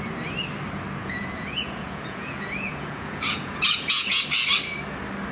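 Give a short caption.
Rainbow lorikeets calling in a palm tree: a string of short rising chirps.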